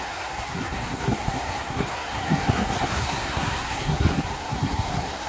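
Sea surf washing over shoreline rocks, with wind buffeting the microphone in irregular low gusts.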